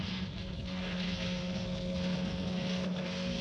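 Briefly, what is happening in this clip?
Suzuki GSX-R sportbike engine running at steady revs while cruising, with wind rushing over the microphone.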